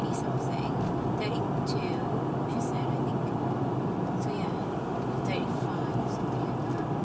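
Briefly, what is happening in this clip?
Steady road and engine noise inside a moving car's cabin at cruising speed, with no change in pace.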